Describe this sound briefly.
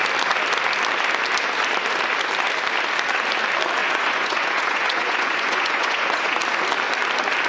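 An audience applauding: loud, steady clapping of many hands that holds without a break.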